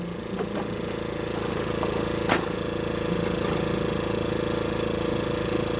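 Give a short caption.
Portable generator running steadily throughout.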